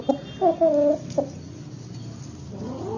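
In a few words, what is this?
rooster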